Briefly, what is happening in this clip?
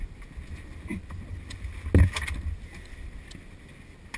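A caver's climbing movements heard through a helmet-mounted camera: low rubbing and scraping of clothing and gear against rock.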